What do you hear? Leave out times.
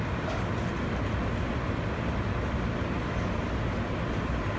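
Steady, loud roar of a commercial kitchen's ventilation, with a low rumble and a faint steady hum.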